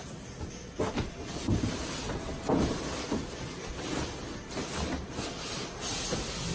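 Large cardboard speaker carton being tipped over and handled: cardboard rubbing and scraping, with a couple of dull thumps, the loudest about three seconds in.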